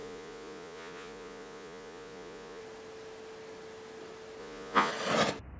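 Flash paper inside a balloon igniting: after a faint steady hum, a short sudden hiss about four and a half seconds in as the paper flashes, then a thump and a lower rushing sound of the burn.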